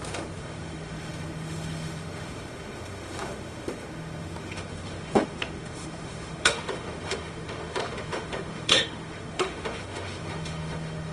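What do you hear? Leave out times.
Stainless steel bowls and utensils clinking and knocking now and then as food is handled, with a quick run of clinks late on, over a steady low hum.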